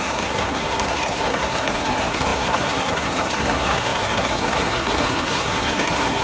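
River water rushing steadily over rocks, a continuous even hiss.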